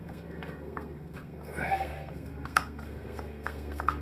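A wooden stick stirring a thick paste of fine sanding dust and wood sealer in a small tin can, scraping, with several sharp clicks as it knocks the can's sides, most of them near the end.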